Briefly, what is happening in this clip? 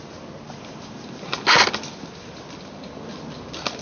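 Airsoft rifle shots.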